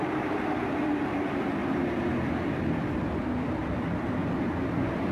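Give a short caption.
An EP07 electric locomotive and its train of passenger coaches rolling slowly past: a steady rumble of wheels on rail with a low hum, under an echoing station roof.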